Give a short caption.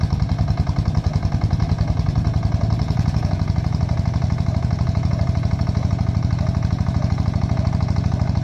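Single-cylinder diesel engine of a công nông farm tractor running hard with a rapid, steady knocking beat as it hauls a trailer heaped with rubber-tree stumps up a muddy track.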